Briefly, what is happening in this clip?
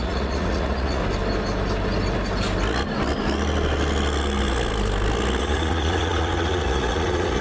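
Zetor 16145 tractor's six-cylinder diesel engine running under load while pulling a grass loader wagon.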